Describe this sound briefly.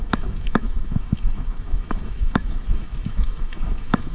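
Wind rumbling on the microphone of a bicycle-mounted or rider-worn camera while riding a paved trail.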